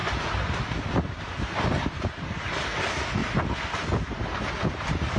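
Tornado winds blasting over the microphone: a loud, continuous rush broken by irregular gusty thumps.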